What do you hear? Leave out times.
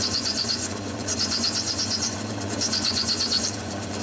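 Myford ML7 lathe running with an end mill in its ER40 collet chuck, cutting a brass block clamped on the cross-slide milling pallet.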